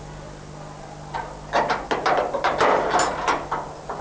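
A metal gate's padlock and latch being handled: a quick run of sharp metallic clanks and rattles, starting about a second in, the loudest near the three-second mark, over a faint steady hum.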